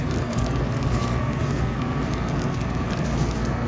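Small plastic baggies being handled and opened: faint crinkling and light ticks over a steady background hum.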